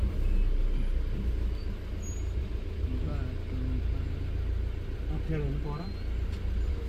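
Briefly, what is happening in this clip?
Steady low rumble of a truck's engine and road noise heard inside the cab while driving.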